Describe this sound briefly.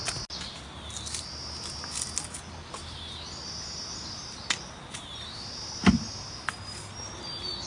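Crisp snaps and crackles of fresh bamboo shoot husks being torn off by hand.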